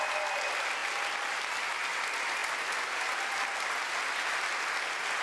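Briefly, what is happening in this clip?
Audience applauding: dense, steady clapping that holds at the same level throughout.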